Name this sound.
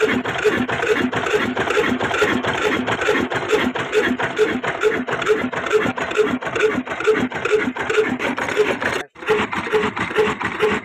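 stationary engine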